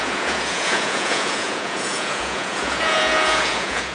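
Freight train of covered hopper cars rolling past: a steady rumble and rattle of steel wheels on the rails with intermittent low thumps. A brief steady tone sounds about three seconds in.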